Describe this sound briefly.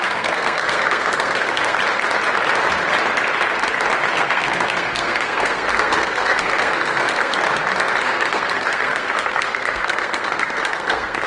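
Audience applauding: a dense patter of clapping that starts abruptly and holds steady.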